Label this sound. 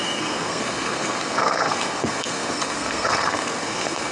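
zebra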